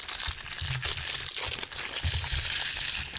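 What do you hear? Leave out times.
2017 Bowman Chrome foil card packs being handled and torn open by hand: a continuous crinkling and crackling of the foil wrappers, with frequent sharp tears and rustles.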